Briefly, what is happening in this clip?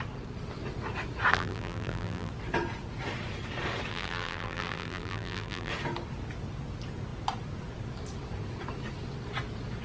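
Close-up chewing and mouth sounds of a person eating sauce-coated fried chicken, with a few sharp clicks of a metal utensil.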